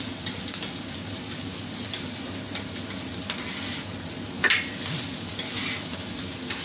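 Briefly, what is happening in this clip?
Eggs and vegetables sizzling on a hot flat-top griddle while a metal spatula chops and scrapes across the steel plate, giving many short scraping and tapping strokes over the steady sizzle.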